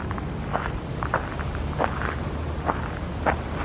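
Footsteps of a person walking outdoors, short crunchy steps at about two a second, slightly uneven, over a low steady rumble.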